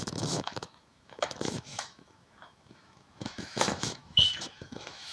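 Irregular scuffling and knocking as a cat and a large dog move about on a wooden floor, with a brief high squeak about four seconds in.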